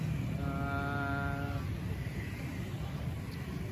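Steady street-traffic noise from passing motorbikes and cars. A held tone of one steady pitch sounds for just over a second about half a second in.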